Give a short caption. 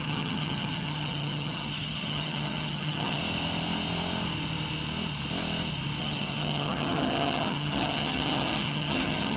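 Yamaha YZ250F dirt bike's single-cylinder four-stroke engine running under way on a trail ride, its revs rising and falling as the throttle is worked.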